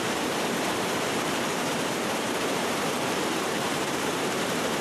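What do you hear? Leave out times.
Fast mountain river rushing over rocks in whitewater, a steady loud noise that grows a little louder and brighter a few times.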